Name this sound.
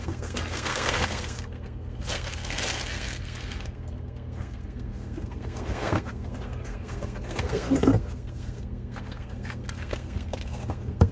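packing paper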